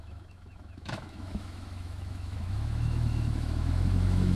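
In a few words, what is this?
outboard motor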